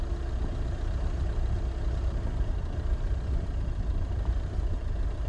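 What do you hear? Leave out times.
Car driving slowly along a dirt track, heard from an onboard camera.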